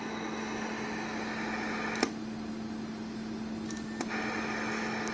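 Steady hiss with a low hum under it from a powered-up CB radio and its base amplifier/regulated power supply. A click sounds about one and a half seconds in; the hiss then thins and comes back about two seconds later.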